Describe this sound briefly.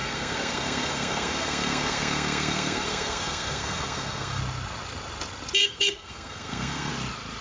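Motorcycle engine running on the move, its pitch rising and falling with the throttle.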